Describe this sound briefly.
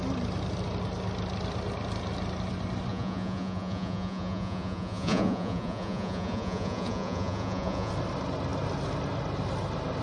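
Diesel engines of a New Holland combine harvester and a tractor running steadily.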